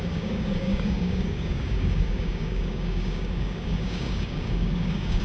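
Hurricane-force wind and rain lashing a moving vehicle, a steady rushing noise over the low hum of the engine and tyres on the wet road.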